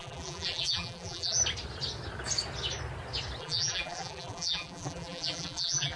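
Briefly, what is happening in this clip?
Small birds chirping: short, high calls repeated over and over, with a few faint knocks among them.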